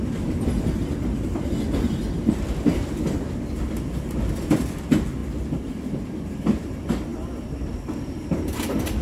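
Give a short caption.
J.G. Brill-built trolley car rolling along the track, heard on board.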